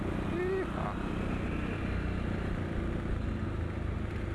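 Dirt bike engine running steadily while the bike rides along.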